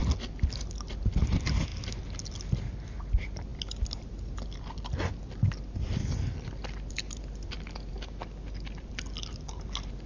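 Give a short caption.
Close-miked chewing of a Chipotle burrito bowl of rice, beans and corn eaten off a plastic fork, with many small sharp mouth clicks and a few louder, deeper chewing bouts.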